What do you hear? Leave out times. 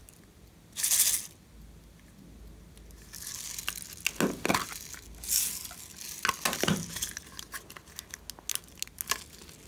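Short rustles, clicks and taps at irregular intervals as small bottles and plastic containers are opened and handled and sprinkles and sequins are shaken out onto slime in a glass bowl.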